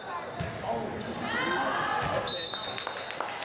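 Volleyballs thudding off hands and the gym floor, several sharp knocks a second or so apart, over people talking in the hall.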